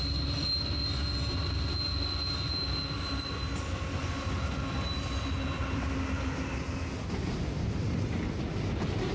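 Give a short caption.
A freight train's lead GE C40-8W diesel locomotives pass close by.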